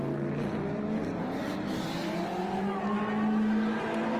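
High-performance sports car engines running at speed, the engine note sliding up and down as they rev and accelerate, loudest a little past the middle.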